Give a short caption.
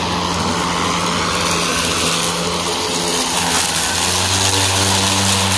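Hart 40V brushless 20-inch cordless push mower running and cutting grass: a steady electric motor and blade hum over the rush of the cut.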